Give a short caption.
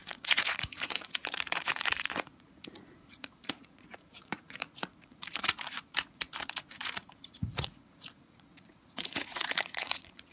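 Foil wrapper of an Upper Deck Portfolio hockey card pack being torn open and crinkled in the hands, in several separate bursts of rustling and tearing with short quiet gaps between them.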